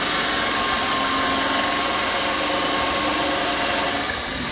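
Cordless drill running steadily under load in a drill guide, boring a long bit down through a thick wooden vise jaw. The sound cuts off abruptly near the end.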